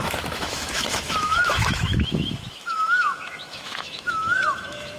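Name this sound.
fish, bird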